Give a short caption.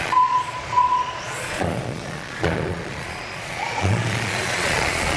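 Radio-controlled off-road race cars' motors whining, rising and falling in pitch as they accelerate and brake around the track.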